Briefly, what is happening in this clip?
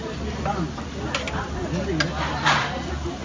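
Meat sizzling on a tabletop barbecue grill under the chatter of restaurant diners.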